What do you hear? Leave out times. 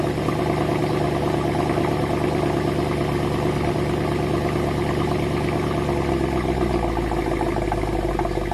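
Stock Mercedes-Benz C63 AMG's 6.2-litre V8 starting from cold.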